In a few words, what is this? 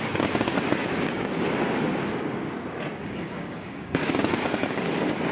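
fireworks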